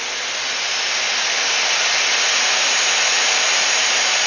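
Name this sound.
whoosh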